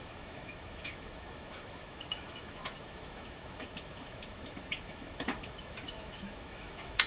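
Sparse, faint clicks and taps from handling a sauce bottle: a sharper click right at the start as it is opened, then a few light knocks while it is held upside down and shaken over the pot.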